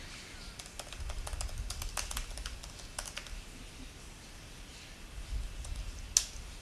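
Typing on a computer keyboard: light, irregular key clicks, with one sharper click about six seconds in.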